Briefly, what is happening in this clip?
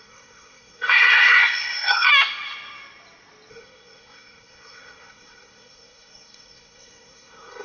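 Blue-and-yellow macaw squawking.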